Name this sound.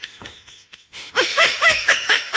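laughter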